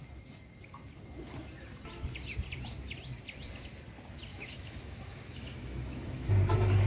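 Small birds chirping in short, quick falling notes over faint outdoor background noise. Near the end a steady low hum cuts in abruptly and becomes the loudest sound.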